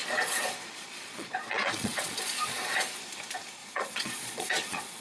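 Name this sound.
spatula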